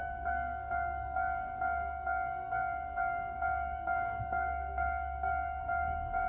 秀林鄉景美村, Hualien County - Train traveling through
At level crossing, Birds, Train traveling through, The weather is very hot
Zoom H2n MS+XY
Hualien County, Taiwan, 27 August 2014